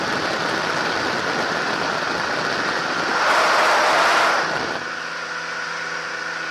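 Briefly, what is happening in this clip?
Weight-shift microlight trike's engine and propeller droning steadily in flight, under heavy wind rush on the microphone. The wind noise swells several times.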